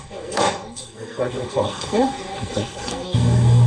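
Hammer driving nails into timber wall framing: two sharp blows about half a second apart at the start, then faint voices.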